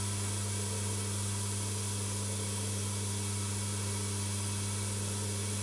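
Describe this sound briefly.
A steady electrical hum.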